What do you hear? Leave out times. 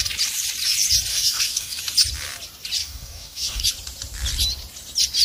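Small birds chirping and twittering in quick, dense calls.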